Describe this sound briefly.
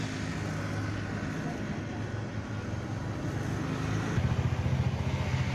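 An engine idling steadily.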